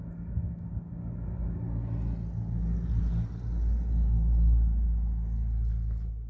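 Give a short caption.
A motor engine running steadily with a low hum.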